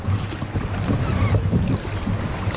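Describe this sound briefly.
Kayak paddle strokes splashing and water sloshing along the kayak's hull, with wind buffeting the microphone as a steady low rumble.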